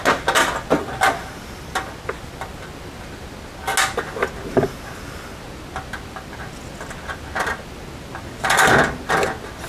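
Light sharp clicks and taps from an aluminium flap skin being handled, then a hand rivet puller being worked on a blind rivet in the skin. A louder burst lasting about half a second comes near the end.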